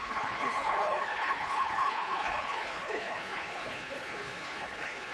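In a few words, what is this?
applause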